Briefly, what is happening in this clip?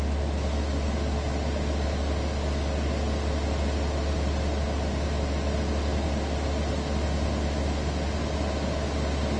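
Light propeller aircraft's engine running steadily in cruise: an even, loud, low drone with a few steady tones above it.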